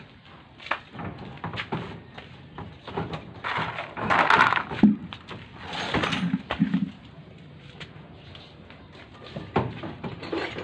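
Irregular metal knocks, clanks and scraping as a Bajaj CT 100 motorcycle engine is manoeuvred by hand into its frame, with a louder scrape about four seconds in and another about six seconds in.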